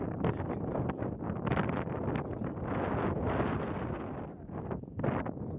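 Wind buffeting a camera's built-in microphone: a loud, gusting rumble that eases briefly about four and a half seconds in.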